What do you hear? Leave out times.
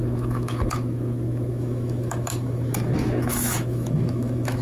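Scattered light clicks and taps of fingers handling a camcorder and pressing its buttons and power switch.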